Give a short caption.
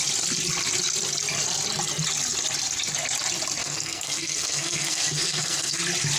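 Tap water running steadily into a steel bowl of raw chicken pieces as hands rinse and turn them, splashing, with a few small knocks against the bowl.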